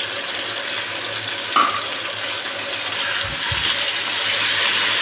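Freshly added sliced onions sizzling in hot oil in a karahi as they begin to fry, stirred with a silicone spatula; the sizzle grows a little louder toward the end. A single sharp clink about two seconds in.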